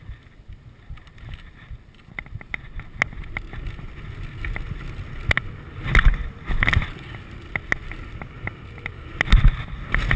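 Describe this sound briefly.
Mountain bike riding down a dirt trail: a steady rumble of tyres and wind on the camera, broken by sharp clunks and rattles of the bike over bumps.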